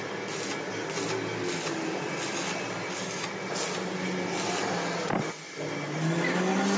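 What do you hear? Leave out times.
Welding on a steel truck axle housing, crackling and hissing.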